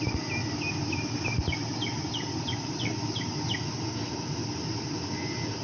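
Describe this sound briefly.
Outdoor ambience with a steady high hiss and a low rumble.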